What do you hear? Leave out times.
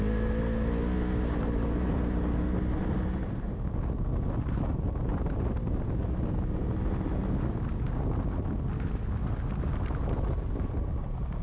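Polaris RZR XP 1000 UTV's parallel-twin engine running hard under racing load, heard from inside the cab, its pitch rising and falling again and again with the throttle over a steady rushing noise.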